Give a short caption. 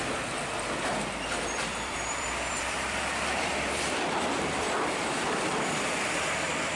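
Heavy road traffic: truck and motorcycle engines running and passing.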